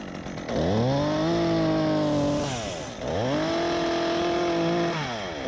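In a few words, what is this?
chainsaw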